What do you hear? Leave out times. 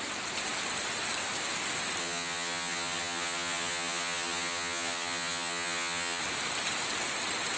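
Heavy rain pouring steadily, a dense even hiss of falling water.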